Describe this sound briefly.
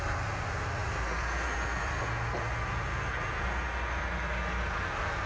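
Backhoe loader's diesel engine running with a steady low drone.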